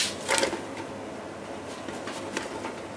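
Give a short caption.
Wholemeal spelt flour scooped and poured into a stainless steel bowl on a kitchen scale.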